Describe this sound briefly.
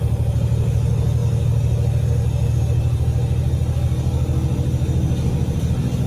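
Cummins L9 six-cylinder diesel engine of an Alexander Dennis Enviro500 MMC double-decker bus, driven through a Voith DIWA automatic gearbox and heard from the rear seats near the engine, running steadily under load.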